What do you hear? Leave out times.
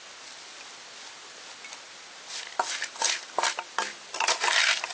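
Metal spatula scraping the steel of a wok and tipping cooked June beetles into a metal bowl: irregular scrapes and clatters of the hard-shelled beetles against metal.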